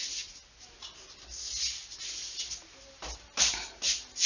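Rustling and shuffling of a small child moving about among coats, bags and shoes. The rustles are soft in the first half and come sharper and closer together toward the end.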